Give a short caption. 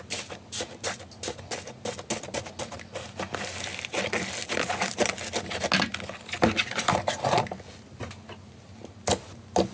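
Hands squeezing, pressing and poking slime.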